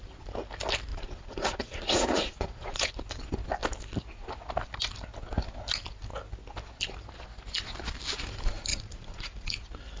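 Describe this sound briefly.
Close-miked eating of instant noodles in spicy broth: noodles slurped in and chewed, with many small wet mouth clicks.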